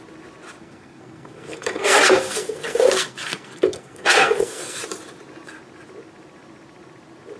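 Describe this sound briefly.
Paper sliding and rustling on a Swingline guillotine paper trimmer in several short bursts as the sheet is positioned and squared.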